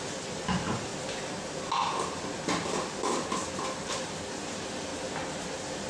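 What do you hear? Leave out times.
Kitchen utensil clattering on a frying pan in a quick run of about eight taps.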